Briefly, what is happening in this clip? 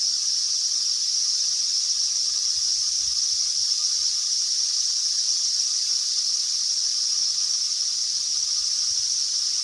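Loud, steady chorus of cicadas: a constant high shrill with an even, lower whine beneath it, unbroken throughout.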